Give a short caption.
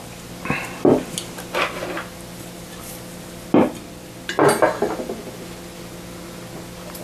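Someone eating a meal of crispy fried chicken and shredded cabbage salad: crunchy bites and chewing, a run of small crackly crunches.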